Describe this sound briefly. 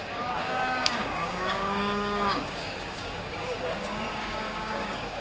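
Limousin cattle mooing.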